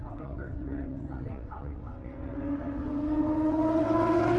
Silverstone Circuit, Towcester, UK - british motorcycle grand prix 2021 ... moto two ...
moto two free practice three ... copse corner ... olympus ls 14 integral mics ...
East Midlands, England, United Kingdom, 28 August 2021, 10:55